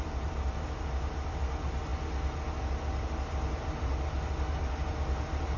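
Cummins diesel engine of a JLG 1255 telehandler idling steadily in neutral, heard from the cab. The machine is showing a fault because the engine computer has not registered a newly fitted DEF header.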